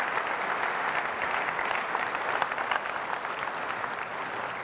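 Large audience applauding, dense clapping that tapers off near the end.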